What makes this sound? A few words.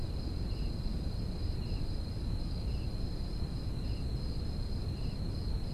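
cricket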